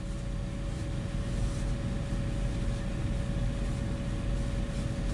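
Semi truck's diesel engine idling, heard from inside the cab: a steady low rumble, with a thin steady tone held above it.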